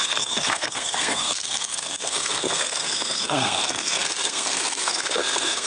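Dry palm fronds and undergrowth rustling and crackling as someone pushes through on foot, over a steady high drone of night insects.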